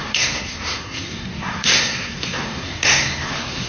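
A squeegee pressed and swept over vinyl wrap film on a car door: four short strokes about a second apart, each starting sharply and trailing off, over a faint low hum.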